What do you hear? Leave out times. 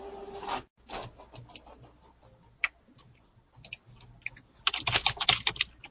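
Computer keyboard typing: scattered key clicks.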